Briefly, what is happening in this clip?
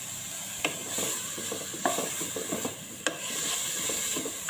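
Wooden spatula stirring and scraping peas and onions in a pot, with irregular knocks against the pot, over a steady sizzle of the vegetables frying in oil.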